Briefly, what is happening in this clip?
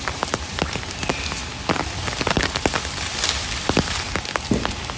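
Rain falling, with big drops tapping irregularly on a hard surface close by, over a steady patter, and a couple of duller thuds among them.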